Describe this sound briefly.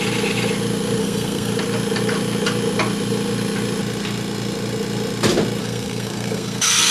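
Wood lathe running with a steady motor hum while a gouge cuts the foot off an epoxy resin bowl, with scraping cutting noise that comes and goes.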